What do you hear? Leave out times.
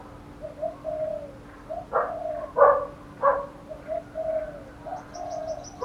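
Spotted dove cooing over and over: low coos broken by sharper, accented notes, the kind of calling used to lure wild doves.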